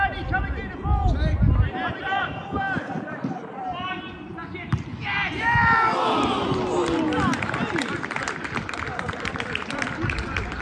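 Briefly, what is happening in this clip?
Football players and spectators shouting on the pitch.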